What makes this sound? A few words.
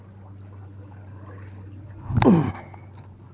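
camera handling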